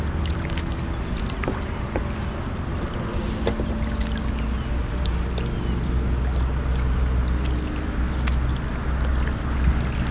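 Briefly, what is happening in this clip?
Double-bladed kayak paddle stroking through calm water, with scattered small splashes and drips from the blades over a steady low hum.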